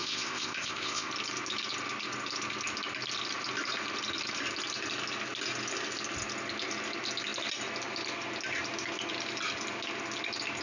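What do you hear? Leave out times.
Besan-coated leaf-roll slices deep-frying in hot oil in a kadai: a steady crackling sizzle full of small pops. A faint steady hum runs underneath.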